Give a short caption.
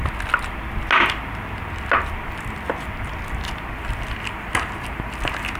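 Soft ripe bananas being mashed with a hand-held utensil in a bowl: quiet squishing with a few sharp knocks as the utensil strikes the bowl.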